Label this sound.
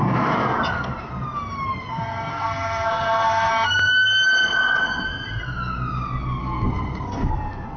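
siren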